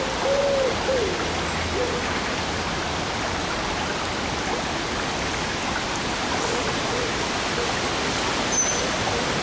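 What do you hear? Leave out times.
A steady rushing noise.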